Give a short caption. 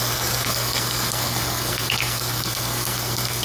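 Rolled chicken tacos frying in hot oil in a pan: a steady sizzle with scattered crackles and pops, over a steady low hum.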